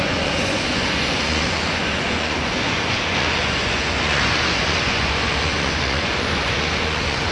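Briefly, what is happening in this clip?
Union Pacific freight train's diesel locomotives rumbling steadily as they approach slowly.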